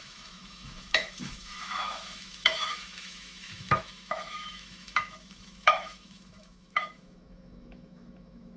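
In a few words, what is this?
frying food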